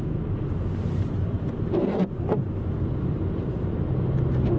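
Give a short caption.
Car running and tyres rolling on a snowy road, heard from inside the cabin.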